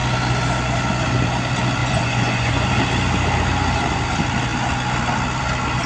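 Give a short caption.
Light diesel dump truck's engine running steadily as the truck creeps along.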